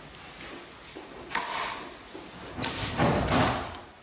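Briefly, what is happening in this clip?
A ratchet wrench with a long handle on the crankshaft bolt of a BMW N46 four-cylinder petrol engine, turning the engine over by hand: a few sharp metallic clicks.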